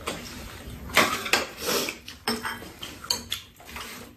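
Metal spoons and chopsticks clinking and scraping against ceramic bowls during a meal: a few separate irregular clicks.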